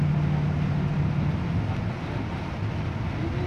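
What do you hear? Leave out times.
Inside a Yutong coach driving on a wet motorway: steady engine drone and tyre noise from the wet road.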